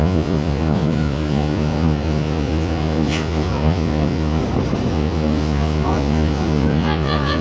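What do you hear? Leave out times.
Fireworks display heard from a distance: a continuous rolling rumble of shell bursts.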